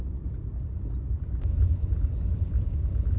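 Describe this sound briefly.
Steady low rumble of a moving vehicle, heard from inside it, with a few faint clicks.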